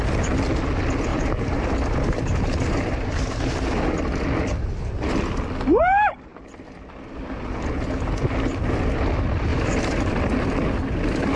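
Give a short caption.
Mountain bike riding down a rough trail: tyres rumbling and the bike rattling over rocks, with wind buffeting the camera microphone.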